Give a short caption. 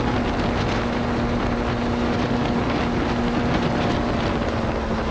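Benelli TRK 502's parallel-twin engine running through its stock exhaust while riding, heard from the rider's seat under heavy wind noise on the microphone.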